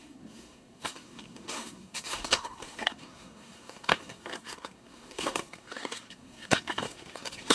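Split firewood being handled and stacked by hand, the pieces knocking and clattering against each other in irregular sharp wooden clunks.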